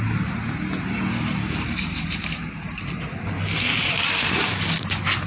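Steady low rumble of a vehicle engine in the background. About three and a half seconds in comes a brief burst of rustling with a few sharp clicks, as plastic cups and leaves are handled.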